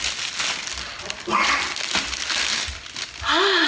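Clear plastic wrapping on a handbag crinkling as the bag is handled and lifted out of its box, louder from about one and a half seconds in. Near the end comes a short voice sound whose pitch rises and falls.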